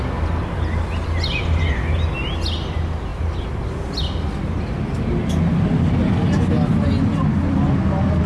zelena brana, pardubice
climbing up the tower, sound workshop